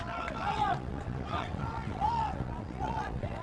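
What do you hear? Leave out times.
Voices of soccer players and spectators shouting short calls across the pitch, over steady crowd and outdoor noise, with a few sharp knocks from the ball being kicked.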